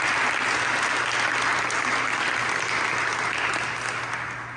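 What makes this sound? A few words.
applause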